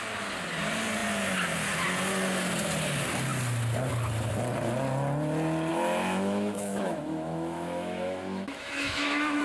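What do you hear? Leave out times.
Rally car engines revving hard, their pitch climbing and dropping repeatedly through gear changes as cars accelerate and brake past the spectators.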